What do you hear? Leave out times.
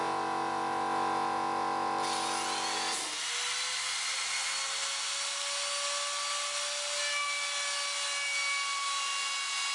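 Handheld trim router with a flush-trim bit running at high speed: a steady high whine over the rasping of the bit cutting wood, its pitch sagging slightly at times under load.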